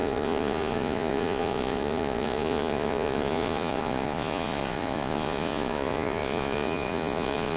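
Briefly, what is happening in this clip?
Steady machine noise of a running stretch film production line: a constant rushing hum of motors and fans under several steady whining tones.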